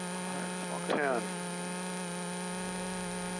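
Steady electrical hum with a faint high whine inside a rally car waiting at the stage start, unchanging throughout.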